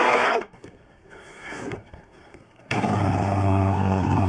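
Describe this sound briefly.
A portable tyre inflator runs in two short bursts, pumping air into the water system's accumulator.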